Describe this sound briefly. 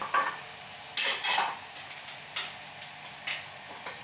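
Dishes and kitchen utensils clinking and knocking: a string of separate sharp clinks.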